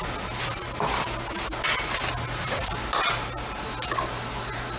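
Hand rubbing and mixing dry semolina and gram flour in a stainless steel bowl: gritty rustling in short strokes. A few sharp steel-on-steel clinks come from a small steel bowl against the mixing bowl, and the sound dies down after about three and a half seconds.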